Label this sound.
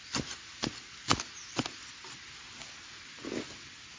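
digging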